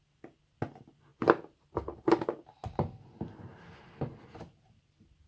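Hands handling a smartphone's cardboard box and packaging: a string of taps and knocks, with a brief rustle about three and a half seconds in.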